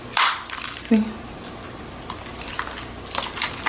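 A gold-tone metal chain strap on a purse-style phone case being handled: one sharp click near the start, then a few faint light clinks later on.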